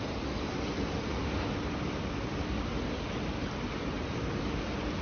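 Steady rushing of water from a tiered indoor fountain, with a faint steady hum underneath.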